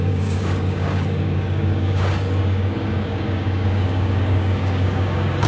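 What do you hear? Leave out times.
Footsteps crunching through deep, fresh snow, a few separate steps, over a steady low rumble.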